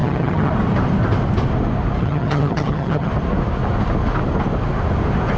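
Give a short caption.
Open carriages of a narrow-gauge park railway rolling along the track. Steady wheel-on-rail running noise, heaviest in the low range, with a few faint clicks.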